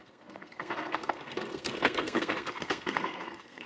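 Downhill mountain bike coming down a rough woodland trail with a rapid clatter of chain, frame and tyres over the bumps. It gets louder from about a second in.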